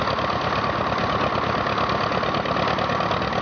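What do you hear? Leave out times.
Old farm tractor engine running steadily, with a dense mechanical clatter.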